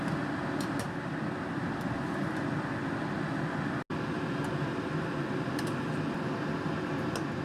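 Steady, loud rushing noise at a lit gas stove while pork ribs are blanched, the kind made by a kitchen range hood fan running, with a few light metallic clinks of a skimmer against a pot and strainer. It starts suddenly just after the start and drops out for an instant a little before the middle.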